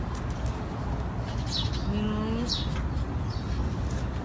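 Small birds chirping: a few short, falling chirps over a steady low background rumble, with a brief low hum about two seconds in.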